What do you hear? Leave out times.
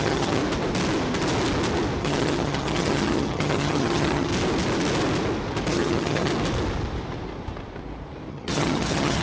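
Aerial fireworks shells bursting in a rapid barrage: a dense, very loud run of booms and crackles.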